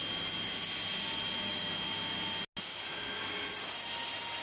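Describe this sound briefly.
CNC turning-milling machines running, a steady hum with a high hiss of coolant spraying inside the enclosure and a thin steady whine.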